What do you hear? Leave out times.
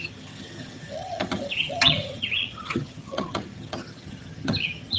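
Small birds chirping in short, quick falling notes, again and again, over light clicks and knocks of hands working at the front of the engine.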